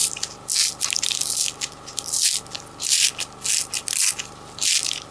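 Reflectix foil bubble insulation crinkling and crackling as its corner is bent and peeled back by hand, in a dozen or so short, irregular bursts.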